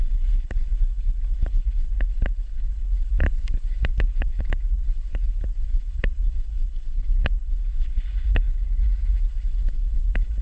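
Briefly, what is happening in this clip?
Wind rumbling and buffeting against the microphone of a camera carried by a skier going downhill, with skis hissing over the snow. Scattered sharp clicks and knocks come through, some in quick clusters.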